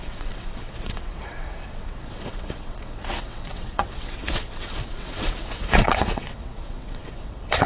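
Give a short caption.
Irregular knocks and scrapes of digging out a stony firepit by hand and with a long-handled digging tool, as stones knock together and the tool strikes into rocky ground.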